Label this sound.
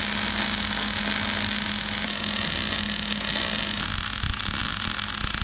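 MIG welder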